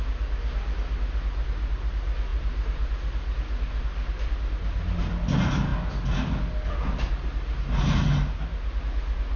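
Steady low rumble and churn of a cruise ship's propulsion and wake, heard from a stern balcony with wind on the microphone. Two brief louder bursts come near the middle.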